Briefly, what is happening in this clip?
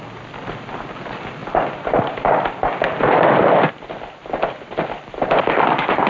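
Horses' hoofbeats drumming in and growing louder as riders arrive.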